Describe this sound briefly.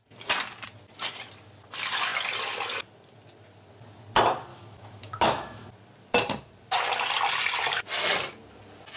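A run of kitchen food-preparation sounds: sea snail shells clattering as they are tipped into an enamel pan.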